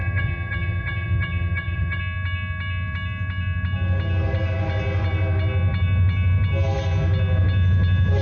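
Grade-crossing bell ringing rapidly and steadily over the low rumble of an approaching BNSF diesel locomotive. From about halfway through, the locomotive's horn sounds: a long blast, then a shorter one, then a third starting near the end.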